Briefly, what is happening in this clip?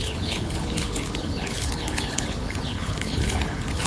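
Small birds chirping again and again in quick, short downward notes over a low steady background rumble.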